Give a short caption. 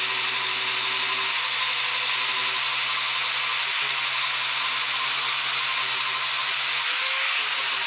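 A wooden tool handle being rubbed by hand with sandpaper, in irregular strokes with short pauses.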